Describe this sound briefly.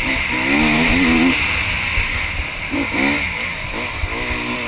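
Honda HM enduro motorcycle engine revving up and falling back over and over as the rider accelerates, shifts and brakes, heard from a helmet camera with a steady rush of wind and rumble.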